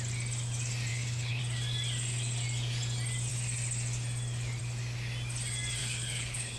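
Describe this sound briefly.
Birds chirping over and over in short arched notes.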